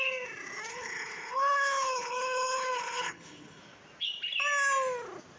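Tabby-and-white cat meowing three times: a short call, a long drawn-out meow, and a last meow that falls in pitch.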